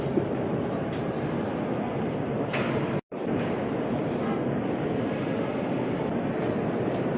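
Steady, even hubbub of a large reverberant underground hall: many distant visitors' voices blurred together by the echo. The sound drops out for an instant a little under three and a half seconds in.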